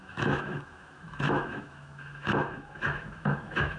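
Knife chopping wild leeks (ramps), single chops about a second apart, coming quicker near the end.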